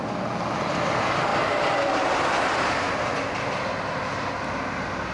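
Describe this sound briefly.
Road traffic with trucks driving past, two swells of engine and tyre noise that build and fade.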